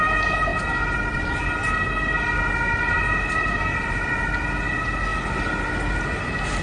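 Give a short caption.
Tatra KT4 tram running along the street with a steady high whine of several held tones, over a low rumble.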